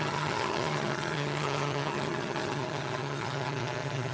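Foam shredder running: a steady mechanical noise with a motor hum that drops in pitch twice.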